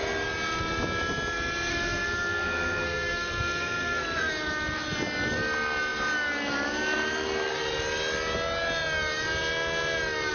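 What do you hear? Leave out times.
Raptor 50 nitro RC helicopter in flight: its two-stroke glow engine with a tuned pipe and the rotor buzzing loudly, the pitch gliding up and down as the helicopter manoeuvres in idle-up.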